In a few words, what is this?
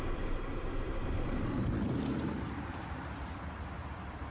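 traffic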